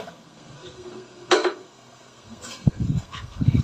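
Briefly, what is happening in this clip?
A metal spoon and bowls clinking.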